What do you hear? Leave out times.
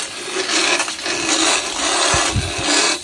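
A motorized equine dental float (power float) grinds on a horse's cheek teeth, filing down sharp enamel points.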